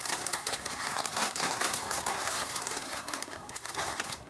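A hand rummaging in a plastic bag of Sabritones puffed wheat snacks: the bag crinkles and the dry, crunchy pieces rustle against each other in quick, irregular crackles.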